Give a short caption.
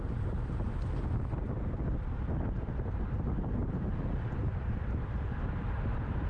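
Loud, steady wind noise buffeting the microphone, from a bicycle moving at racing speed.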